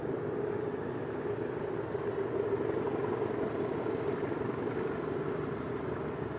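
Diesel locomotive approaching round a bend, its engine giving a steady drone that eases slightly near the end.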